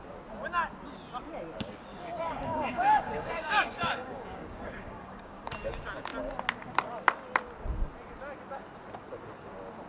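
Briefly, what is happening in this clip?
Indistinct shouts from players and spectators across an outdoor soccer field.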